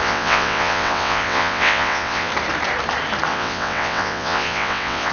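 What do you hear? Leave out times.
Crowd applauding with dense clapping that slowly fades.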